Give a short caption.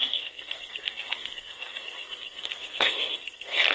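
Night insects chirring steadily in a high, continuous trill, broken by three sharp clicks.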